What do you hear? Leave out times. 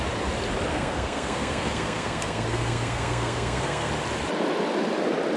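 Fast river current rushing over rocks in shallow rapids: a steady, even rush of water.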